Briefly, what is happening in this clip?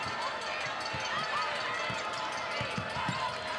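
Live basketball game sound in an arena: a ball dribbled on the hardwood in irregular thuds, sneakers squeaking on the court, and a steady crowd murmur.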